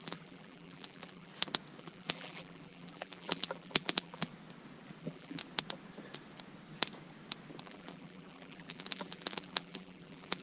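Wood campfire crackling, with irregular sharp pops that come in clusters.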